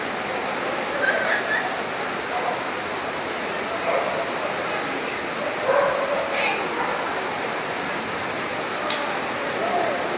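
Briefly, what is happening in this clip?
A dog barking and yipping in short, scattered outbursts while it runs, over steady background noise.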